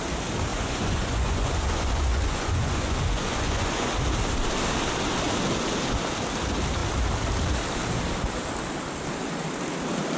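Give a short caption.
Sea surf washing over and around coastal rocks, waves swelling and breaking in slow surges, with wind rumbling on the microphone in stretches.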